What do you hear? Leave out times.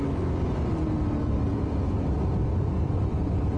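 Porsche 911 flat-six engine heard from inside the cabin, revving up and down as the car is driven hard through gear changes and corners, over steady road and wind noise. The engine note rises and falls many times.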